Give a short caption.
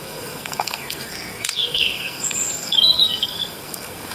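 Birds chirping in short high calls in the background.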